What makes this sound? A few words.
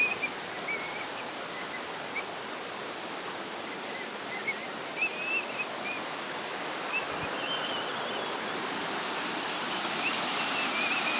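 weir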